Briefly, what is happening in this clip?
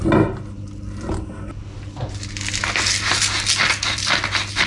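A chef's knife slicing raw chicken breast on a bamboo cutting board, each stroke a short rasping scrape of the blade against the wood, with a few sharp knocks.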